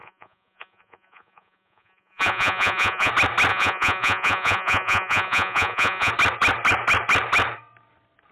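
A loud burst of evenly spaced sharp bangs, about four a second for some five seconds, over a steady low hum. It starts and stops abruptly.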